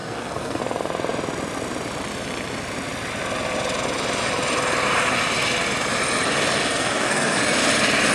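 Eurocopter EC130 helicopter flying low past, its rotor and turbine noise growing louder from about three and a half seconds in.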